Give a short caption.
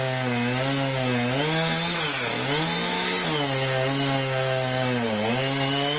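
STIHL chainsaw cutting into the trunk of a dead white fir at high revs, with a steady engine note.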